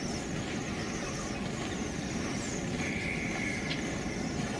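Steady low outdoor background rumble, with faint high bird chirps over it and a short higher whistle about two and a half seconds in.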